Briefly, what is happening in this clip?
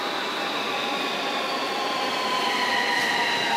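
Siemens Desiro RUS 'Lastochka' electric train pulling into a station platform. It runs loud and steady on the rails, with several whining tones that slowly fall in pitch as it slows.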